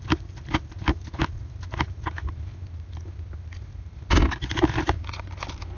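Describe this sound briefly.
Wooden chopsticks clicking and scraping against ceramic bowls while instant ramen noodles are stirred with sauce.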